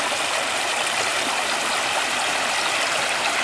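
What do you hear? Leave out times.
Shallow stream rushing and splashing over rocks.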